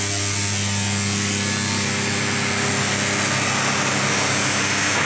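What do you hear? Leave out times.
Sawdust drum-dryer line with heat exchanger running: a loud, steady machine hum of electric motors and fans, with a constant hiss over it.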